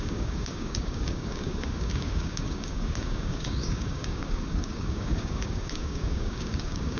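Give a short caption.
Raindrops landing on a camping tarp.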